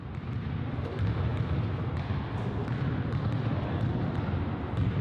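Many basketballs bouncing on a gym floor, a steady din of dribbling with scattered sharp knocks, fading in at the start.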